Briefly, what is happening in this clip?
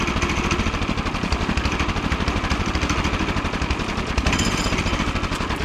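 Gasoline engine of a portable bandsaw mill running steadily at high throttle while the blade cuts through a large pine log.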